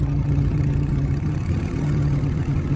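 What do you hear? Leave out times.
ATV engine running steadily while under way.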